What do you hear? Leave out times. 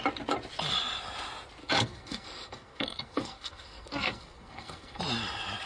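Wrench and steel parts clinking and knocking irregularly as bolts are worked loose on the rocker arm housing of a Caterpillar 3406 diesel head.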